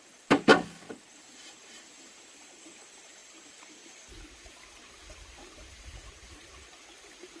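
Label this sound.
knocks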